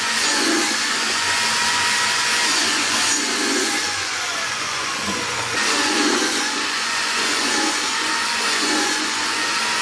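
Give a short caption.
Electric power tool working wood.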